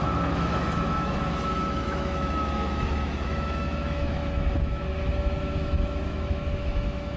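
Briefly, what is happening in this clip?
Grimme Varitron 220 self-propelled potato harvester running as it lifts and unloads potatoes: a steady engine and machinery noise with a steady whine over it. The sound changes abruptly a few times.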